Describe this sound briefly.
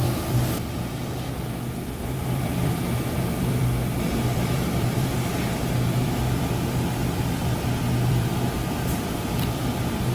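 NJ Transit Arrow III electric multiple unit standing at the platform, its onboard equipment giving off a steady low hum.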